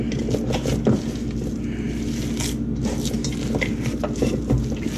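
Hands kneading and squishing raw ground beef mixed with oatmeal and egg in an enamelware bowl: soft, irregular wet squelches and scrapes, with one sharper click about a second in.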